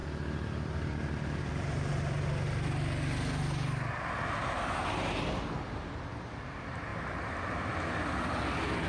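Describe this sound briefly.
Road traffic passing by: cars, motorbikes and heavy lorries, each engine and its tyre noise rising and fading in turn.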